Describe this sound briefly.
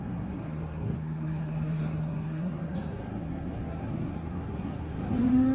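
Bus engine heard from inside the saloon.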